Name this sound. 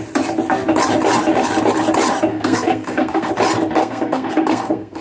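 spatula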